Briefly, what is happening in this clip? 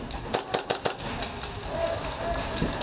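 Gas blowback airsoft submachine gun (KWA MP7) firing several short bursts of rapid fire, with distant shouting voices between the bursts.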